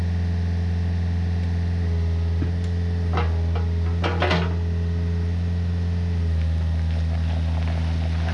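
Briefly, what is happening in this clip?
Case CX50B mini excavator's diesel engine running steadily as the machine swings its boom and moves.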